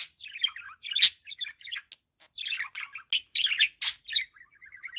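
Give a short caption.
Budgerigar warbling: a continuous, rapid stream of chattering chirps and short whistles, broken by frequent sharp clicks.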